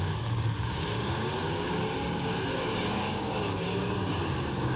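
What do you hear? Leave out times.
Several unmuffled demolition derby hobby stock cars revving hard, their engine notes rising and falling over one another as they reverse and ram.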